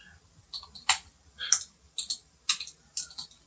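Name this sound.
clicks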